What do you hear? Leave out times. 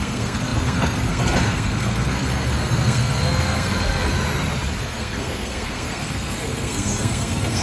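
Mack LR garbage truck with a Labrie automated side-loading arm, its engine running as it pulls up to the carts and works the arm.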